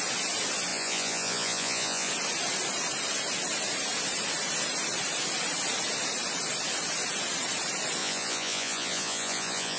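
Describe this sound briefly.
Floodwater rushing in a torrent down a street, a steady, unbroken rushing of churning water.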